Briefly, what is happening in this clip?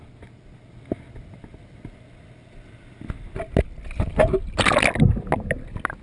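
Water lapping and sloshing.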